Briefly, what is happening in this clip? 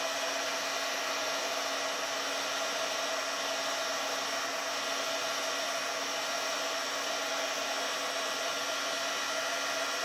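Electric heat gun blowing steadily, heating a Kydex mag carrier to soften it for bending, with a couple of faint clicks.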